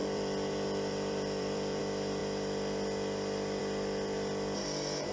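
Hydraulic power unit running: the motor-driven positive-displacement pump gives a steady hum and whine made of several steady tones. The tone shifts slightly about five seconds in.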